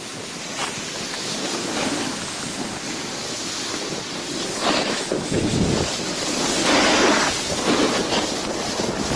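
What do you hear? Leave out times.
Wind rushing over a camcorder microphone during a downhill ski run, mixed with the hiss of skis on snow.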